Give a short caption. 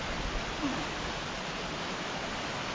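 Steady rushing of a waterfall, an even wash of falling water.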